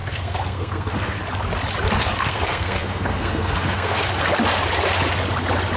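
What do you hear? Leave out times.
Wind buffeting the microphone over lapping water and a steady low hum, the gusts rising and falling.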